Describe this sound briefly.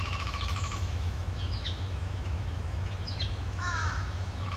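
Several songbirds singing in a backyard.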